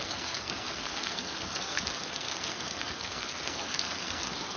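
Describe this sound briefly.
Steady rain, a constant hiss with many small drip ticks, with rainwater running down a cup-style rain chain and splashing into a basin below.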